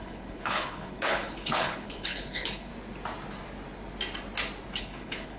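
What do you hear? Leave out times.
Scattered clicks and knocks of plastic and metal grill parts being handled as the plug-in temperature control of a Tefal electric grill is fitted into its socket.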